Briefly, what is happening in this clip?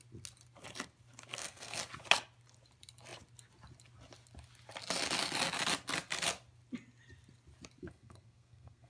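A Pembroke Welsh Corgi tearing wrapping paper off a gift box with its mouth: scattered crinkles and short rips.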